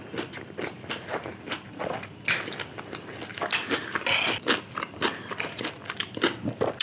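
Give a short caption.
Mouth sounds of a person chewing and biting chilli chicken momos.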